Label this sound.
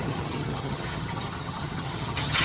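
engine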